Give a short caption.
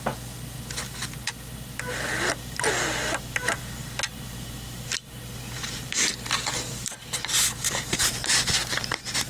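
Zenit 35mm SLR being cocked and test-fired by hand, with its bottom plate off: a run of sharp mechanical clicks and ratcheting from the wind-on and the cloth focal-plane shutter. The firing checks whether a newly re-tensioned shutter curtain now runs at the right speed.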